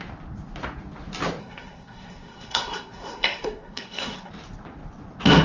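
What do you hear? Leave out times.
Irregular clinks and knocks of metal tools and parts being handled and set down during an engine teardown.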